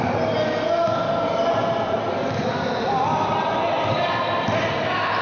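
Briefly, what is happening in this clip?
Live basketball game sounds: a basketball bouncing on a hardwood gym floor amid indistinct voices of players and onlookers, all echoing in a large hall.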